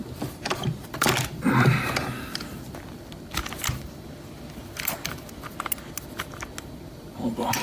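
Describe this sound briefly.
Scattered, irregular metallic clicks, clinks and knocks as a Tesa T60 lock cylinder is taken from a small bench vise and handled among metal lockpicking tools and parts.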